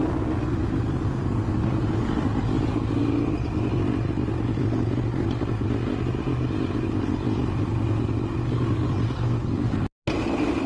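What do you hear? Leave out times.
ATV engine running steadily, holding an even pitch.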